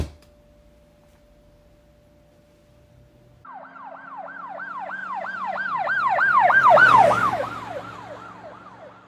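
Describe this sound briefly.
An emergency-vehicle siren in fast yelp mode.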